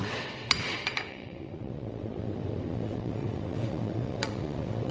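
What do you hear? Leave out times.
Hand hammer striking a red-hot steel bar on an anvil.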